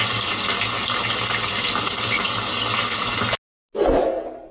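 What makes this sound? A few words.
frying egg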